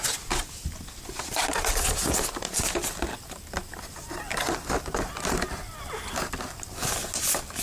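Stiff clear-plastic clamshell packaging of a GoPro Jaws Flex Clamp crinkling and clicking as it is handled, in irregular sharp crackles.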